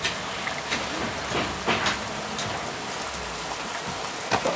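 Steady even hiss of outdoor background noise, with a few short light clicks and rustles scattered through it, the clearest pair a little after four seconds in.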